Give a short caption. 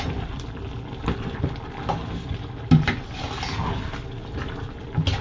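Metal spoon stirring curry lamb in a stainless steel pot, scraping and clinking against the pot.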